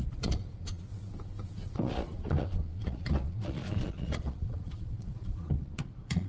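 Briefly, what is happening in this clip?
Irregular small clicks, taps and rattles of a 220 V dryer receptacle being worked with a screwdriver while its thick, stiff wires are pushed into the wall box.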